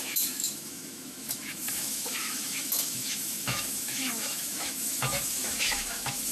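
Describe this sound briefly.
Butter sizzling as it melts in a frying pan, with a spatula scraping and tapping against the pan as it is pushed around.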